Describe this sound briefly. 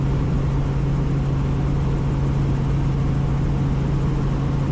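Helicopter running with a loud, steady drone of engine and rotor.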